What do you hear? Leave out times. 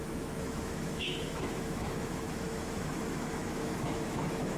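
Kintetsu electric train moving along the platform, with wheels clacking over the rail joints and some wheel squeal.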